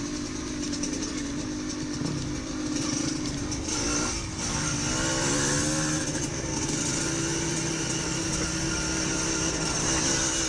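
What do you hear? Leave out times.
Off-road vehicle engine running hard over a rutted dirt lane.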